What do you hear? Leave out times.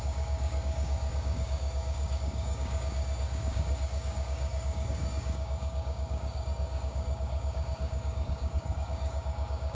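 Freight train of covered hopper cars.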